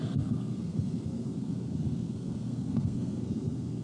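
Low, steady rumbling room noise picked up by the lecture microphone, with a faint click about a third of a second in and another near three seconds.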